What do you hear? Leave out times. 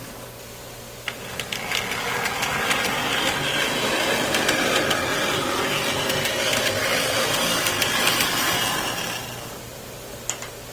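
Small electric motors and wheels of N scale model trams running on the layout's track, a steady mechanical whirr and rattle.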